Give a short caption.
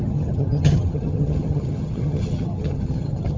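Steady low rumble and hum inside the passenger cabin of an E5 series Shinkansen, with a few sharp clicks and knocks. The train is standing at a station for most of it.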